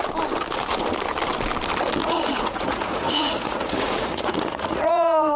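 Cheap plastic sled sliding and scraping fast over snow, a rough crackling noise full of small bumps and knocks. About five seconds in, a rider lets out a long yell that falls in pitch.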